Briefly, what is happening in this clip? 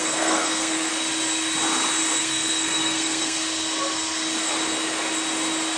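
60-volt cordless electric leaf blower running on its turbo setting: a steady motor whine over rushing air.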